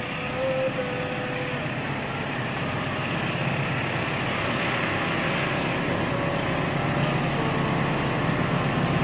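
Diesel-electric locomotive approaching from a distance: a low, steady engine rumble that slowly grows louder.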